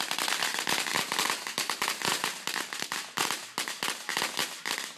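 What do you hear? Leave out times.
Firecrackers going off at ground level in a long, rapid string of sharp pops and crackles.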